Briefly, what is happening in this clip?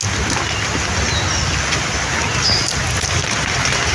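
Irregular sharp snaps and clicks of coffee cherries being plucked by hand from the bushes, with leaves brushing, and faint bird chirps in the background.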